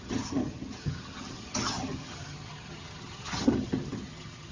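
Noodles stir-frying in a steel kadhai: a steady sizzle, with a metal spatula scraping the pan and tossing the noodles in several strokes, the loudest just under two seconds in.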